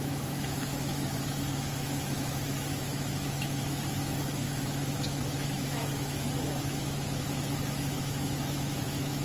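Minced garlic sizzling in oil in a nonstick wok, with small crackles as it is stirred with a wooden spatula, over a steady low hum.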